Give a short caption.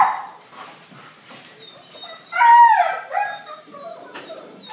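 German Shepherd puppies barking and yipping in play-guarding.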